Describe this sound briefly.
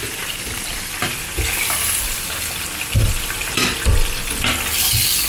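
Chicken strips deep-frying in hot oil, a steady sizzle, with metal tongs knocking against the pot as pieces are lifted out.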